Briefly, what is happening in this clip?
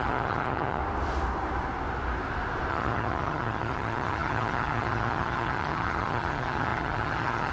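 Jet engines of an Iberia Airbus A320-family airliner on final approach with gear down, passing close by.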